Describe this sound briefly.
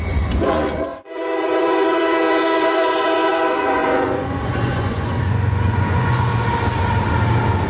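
Diesel locomotive air horns blowing multi-note chords.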